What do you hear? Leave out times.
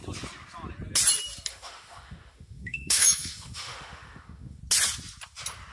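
Suppressed firearms firing repeatedly, single shots and quick strings of several shots, each report ringing out briefly across the range.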